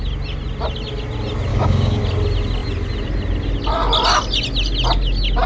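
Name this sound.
chicken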